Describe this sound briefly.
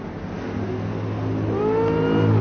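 A passing motor vehicle's engine.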